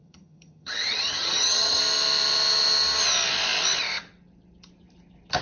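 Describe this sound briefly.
Milwaukee M18 Force Logic cordless press tool's motor driving its jaw to crimp a copper press fitting.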